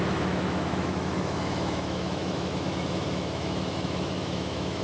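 Steady drone of an engine running on the boat, cutting off suddenly near the end.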